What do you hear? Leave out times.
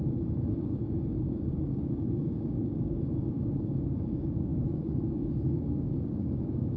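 Steady low rumble inside a jet airliner's cabin in flight: engine and airflow noise heard at a window seat.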